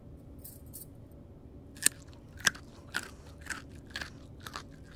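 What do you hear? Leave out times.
Popcorn being eaten.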